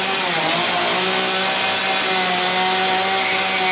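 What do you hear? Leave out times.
Stihl two-stroke chainsaw running at high revs while carving a block of wood, its pitch dipping and recovering a few times.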